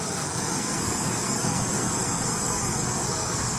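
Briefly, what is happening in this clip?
Steady outdoor ambience: a constant high insect drone over an even hiss.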